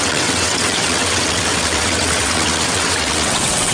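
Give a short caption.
Creek water running and splashing over granite boulders and small cascades of a waterfall: a steady wash of flowing water.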